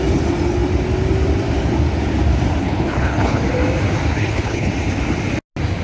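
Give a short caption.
Freight wagons rolling past on the rails, a steady rumble of wheels and rattling cars.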